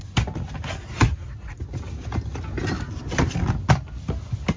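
Handling noises from rummaging through a plastic storage bin: repeated knocks, clicks and clatter of gear being moved, with rustling of plastic bags. A steady low rumble runs underneath.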